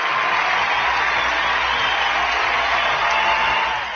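Arena crowd applauding for a figure skater: a steady, even wash of clapping.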